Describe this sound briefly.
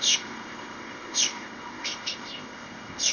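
Sparrows chirping: short, sharp chirps that each drop quickly in pitch, about seven of them at uneven spacing.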